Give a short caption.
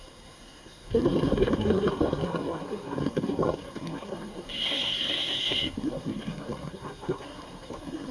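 A scuba diver's regulator breathing underwater.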